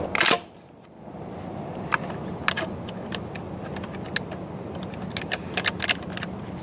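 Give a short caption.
Stevens 320 12-gauge pump-action shotgun being handled and loaded with a homemade shell: metal clicks and clacks of the action.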